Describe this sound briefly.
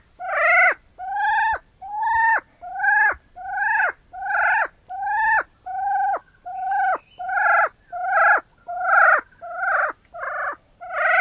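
A forest partridge (puyuh hutan) calling at close range.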